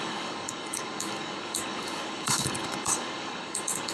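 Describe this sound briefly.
Scattered light clicks and taps of a computer keyboard and mouse.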